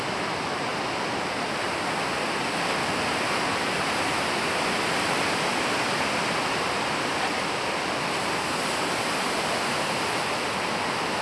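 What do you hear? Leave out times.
Ocean surf breaking and washing ashore, a steady, even rush of noise with no distinct crashes standing out.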